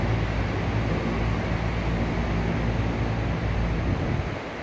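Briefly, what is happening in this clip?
Steady rush of wind and air noise from riding in an open-sided cabriolet lift cabin.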